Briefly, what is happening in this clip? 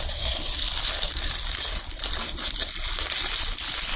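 Crunchy bingsu slime being squished, its plastic beads crackling and crunching in runs of squeezes with a few short pauses.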